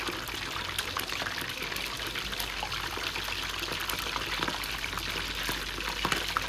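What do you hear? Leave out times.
A whole Japanese char (iwana) deep-frying in hot oil.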